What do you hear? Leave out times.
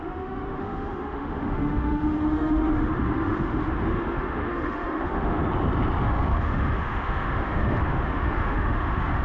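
Dualtron Thunder 3 electric scooter riding at speed: steady wind rush and road noise.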